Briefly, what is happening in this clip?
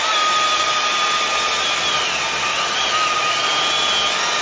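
Stihl battery chainsaws, an MSA 220 C and an MSA 300 C, cutting through log rounds side by side. Their electric motors make a steady high whine that starts abruptly, with the pitch rising briefly and dropping again several times as cuts break through and the next begin.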